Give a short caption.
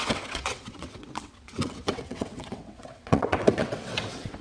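Plastic wrapping and cardboard of a Topps baseball-card jumbo box being torn and crinkled as the box is opened.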